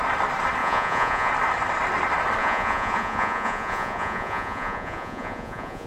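Busy city street ambience: a steady wash of traffic and crowd noise, easing off slightly toward the end.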